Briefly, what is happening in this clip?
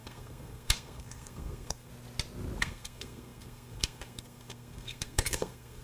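Plastic battery holder being pried and pushed out of a small device's case by hand.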